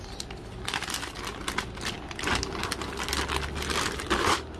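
Clear plastic bag crinkling as hands handle it, in irregular rustles from about a second in, loudest shortly before the end.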